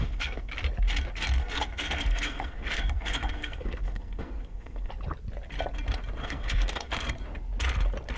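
Dog crunching dry kibble from its bowl, with many quick, irregular clicks and crackles as the pieces rattle in the bowl.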